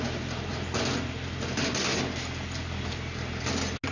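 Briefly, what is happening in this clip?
A dog whimpering.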